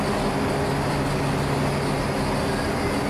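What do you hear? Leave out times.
AFE diesel railcar's engine idling steadily while the train stands at the platform: a continuous low mechanical hum.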